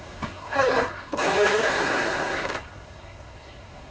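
A faint animal call: a short whine sliding down in pitch about a second in, then a longer, breathy call, also falling in pitch, that stops near three seconds.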